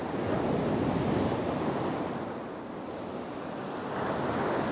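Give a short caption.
Rushing, churning water with wind on the microphone as ice calves from the submerged face of the Perito Moreno glacier and breaks up through the lake surface.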